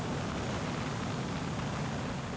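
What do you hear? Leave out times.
Steady drone of a Zenith 750 Cruzer light aircraft's Viking 130 engine and propeller in cruise flight, heard from on board with wind noise over the airframe.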